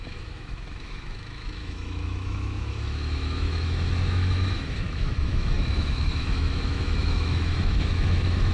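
Motorcycle engine running while the bike picks up speed, its pitch rising for a few seconds and growing louder, with wind rumbling on the microphone.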